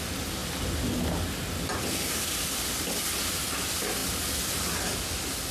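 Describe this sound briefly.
Onion-tomato masala frying in oil in a kadai, sizzling, while a metal ladle stirs it and knocks against the pan a few times.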